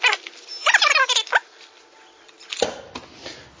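Cordless drill/driver running a bolt into the plastic transducer cover in two short bursts, the second one longer, its motor pitch rising and falling as the trigger is worked.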